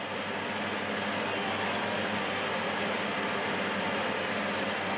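Asphalt paver's diesel engine running steadily under load, a constant hum with a dense rush of machinery noise over it.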